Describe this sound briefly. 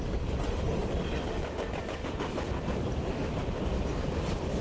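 Freight train of covered hopper cars rolling past close by, steel wheels clattering and clicking on the rail over a steady loud rumble.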